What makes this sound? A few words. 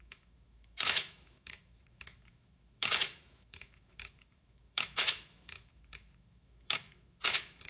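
film camera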